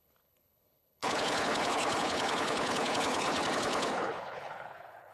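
5.56 mm AR-style rifle firing a full 30-round magazine as one rapid, continuous string of shots lasting about three seconds. The echo fades away over the last second and a half.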